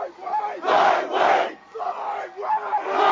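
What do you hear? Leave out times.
A football team in a tight huddle shouting a chant.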